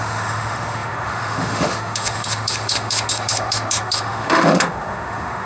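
Boning knife being honed on a steel: about a dozen quick, light metal-on-metal strokes, around six a second, followed about a second later by a louder clunk as the steel is set down on the tailgate. A steady low hum runs underneath.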